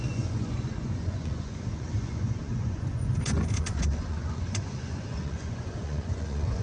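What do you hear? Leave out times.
Traffic heard from inside a moving car: a steady low rumble of engine and road noise.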